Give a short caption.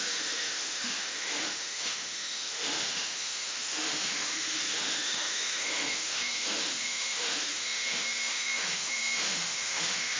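Steam locomotive hissing loudly and steadily, steam venting around its driving wheels and cylinders.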